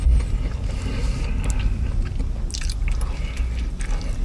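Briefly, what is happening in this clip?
A person chewing a mouthful of a chicken Philly sub sandwich over a steady low hum.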